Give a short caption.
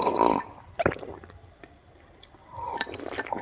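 A person drinking water from a glass mug close to the microphone.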